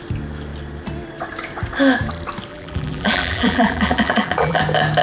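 Tea poured from a glass pitcher over a clay teapot, splashing and running off into a wooden tea tray. From about three seconds in, a woman laughs.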